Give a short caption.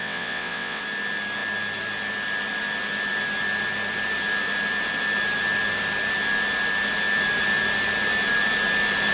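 Steady rushing noise with a thin, high held tone, slowly growing louder.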